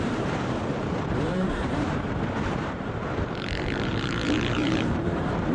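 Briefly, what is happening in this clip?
Motocross dirt bike engine running hard, its revs rising and falling over and over as the rider accelerates and shifts around the track, with steady rushing noise underneath.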